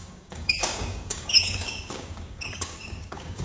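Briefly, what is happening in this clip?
Badminton doubles rally on a wooden gym court: several sharp racket hits on the shuttlecock, shoes squeaking and feet thudding on the floor, echoing in a large hall.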